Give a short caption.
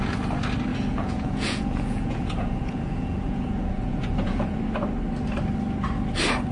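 Steel parts of a chalk-making machine knocking and clanking now and then as they are handled and fitted together, over a steady hum.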